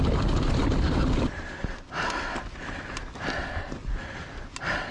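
Wind buffeting the microphone over the rattle of a mountain bike on rocky ground. About one and a half seconds in it drops sharply to a quieter gravel climb, where a rider's hard breathing comes in short, rhythmic puffs.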